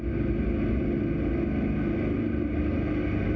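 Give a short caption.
Jet boat's engine running steadily at speed, a constant drone over rushing water and air, dipping briefly a few times.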